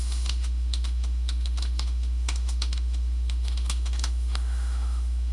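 Computer keyboard keys typed in an irregular run, the clicks thinning out about two-thirds of the way through, over a steady low hum.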